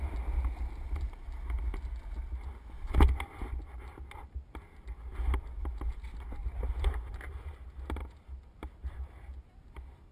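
Wind buffeting the microphone in a low rumble, with the scraping and clattering of skiing on snow; a sharp knock about three seconds in, and quieter near the end.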